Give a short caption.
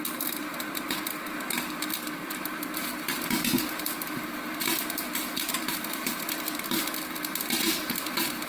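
Meat searing under the red-hot infrared top burner of a Klarstein Steakreaktor electric grill: the fat spits and crackles in sharp irregular pops.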